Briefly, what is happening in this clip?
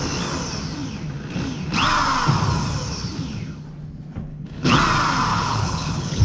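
Electric drill with a hole saw cutting into the steel side of a fuel tank, run in uneven bursts.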